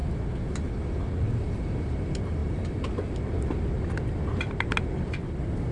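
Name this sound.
engine parts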